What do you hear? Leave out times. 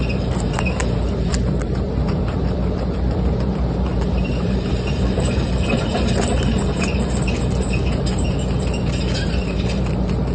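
Guinea pig chewing celery.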